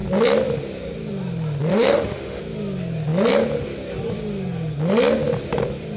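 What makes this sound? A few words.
car exhaust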